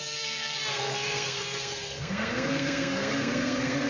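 Racing snowmobile engines at full throttle. One engine's note dips early on, then about two seconds in another climbs sharply in pitch and holds a high, steady note.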